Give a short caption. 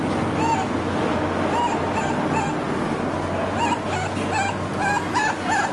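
A baby macaque giving a string of short, high-pitched squeaks and whimpers, over a steady low hum.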